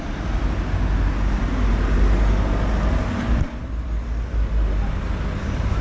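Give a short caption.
Street traffic.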